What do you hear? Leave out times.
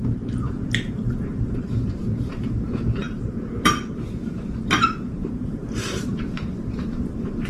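Someone eating with chopsticks: scattered light clicks and clinks of chopsticks against ceramic bowls and plates, with chewing in between, over a faint steady room hum. A few clinks stand out louder than the rest.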